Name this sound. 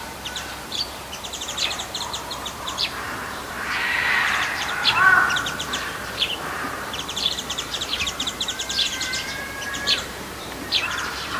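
birds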